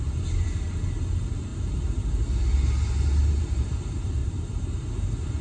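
A steady low rumble, swelling a little about two and a half seconds in.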